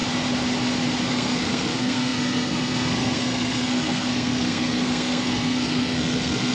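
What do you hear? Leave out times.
Heavy harvest machinery running at steady working speed while harvesting corn: a constant, even drone with a steady hum underneath.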